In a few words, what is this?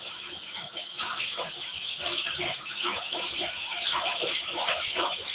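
water tap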